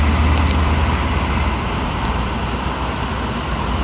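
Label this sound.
cricket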